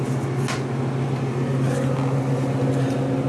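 A steady low machine hum, with one sharp click just under a second in.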